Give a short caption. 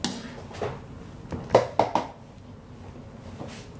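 A metal skimmer knocking and scraping against a metal wok and a plastic colander as boiled macaroni is scooped out and drained: a string of sharp clinks and clatters.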